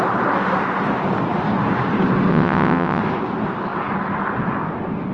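Airliner engine noise as a plane passes close by: a broad rushing noise that gradually dulls and fades as the aircraft moves away.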